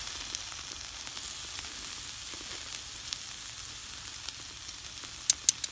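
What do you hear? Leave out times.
Steak sizzling on the hot steel blade of an old military folding spade set in charcoal embers.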